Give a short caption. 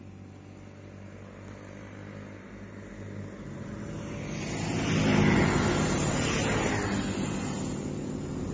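A motor vehicle passing on the road.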